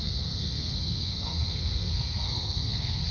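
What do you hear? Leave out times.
Steady chorus of insects, a continuous high-pitched trill that never lets up, over a low rumble.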